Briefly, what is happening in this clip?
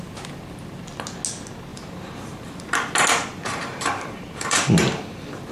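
Hard plastic Lego bricks clicking and rattling as they are handled, pressed together and set down on a wooden table: scattered small clicks in short clusters.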